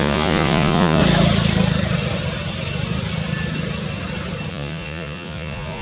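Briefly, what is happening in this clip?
An engine passing by.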